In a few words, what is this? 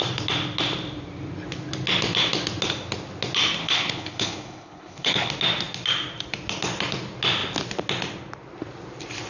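drumsticks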